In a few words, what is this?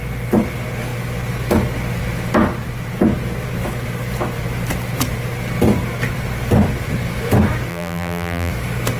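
knocking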